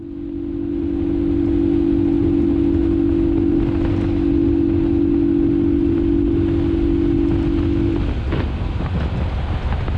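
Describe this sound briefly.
Motorcycle engine running steadily at highway cruising speed under wind and road noise.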